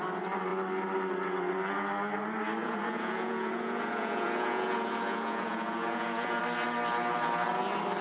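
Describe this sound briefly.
Several Fiat race car engines running hard at full throttle, their pitches rising and falling over one another.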